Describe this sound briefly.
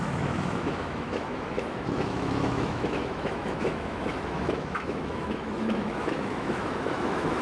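A tram rumbling along the street over steady city traffic noise.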